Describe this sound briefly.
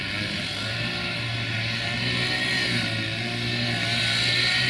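Romanian 060-DA (LDE2100) diesel-electric locomotive with its Sulzer 12-cylinder engine running under load as it hauls a passenger train away.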